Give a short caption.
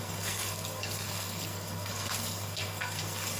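Hands squishing and tossing marinated chicken strips in a stainless steel tray.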